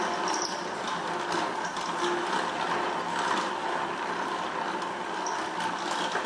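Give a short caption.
Hand-cranked Wimshurst machine running: the rotating disc and its belt-and-pulley drive make a steady mechanical whirr, with many scattered irregular clicks.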